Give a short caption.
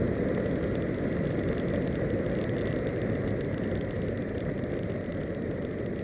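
Steady rush of wind and road noise from a moving vehicle, picked up by a camera riding on it, with a low drone underneath and a faint steady whine.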